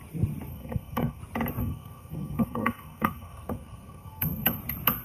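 Irregular small clicks and taps of metal tools and parts being handled, ending in a quick run of five or six sharper clicks.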